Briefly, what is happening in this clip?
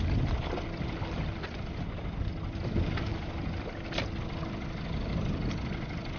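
Outboard motor idling on a drifting fishing boat, a steady hum under rumbling wind noise on the microphone, with a few faint clicks.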